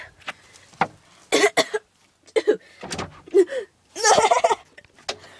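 Short bursts of a young man's non-word vocal sounds, laughter among them, coming in quick fits with the loudest about two-thirds of the way through. A few sharp knocks come in between.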